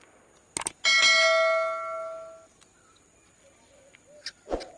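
A metal bowl struck once, giving a loud bright ring that dies away over about a second and a half, just after a couple of light clicks. A short knock comes near the end.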